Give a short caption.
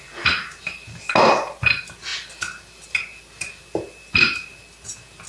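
Wooden rolling pin rolling out dough on a countertop: irregular knocks and short thuds as the pin is pushed, lifted and set down.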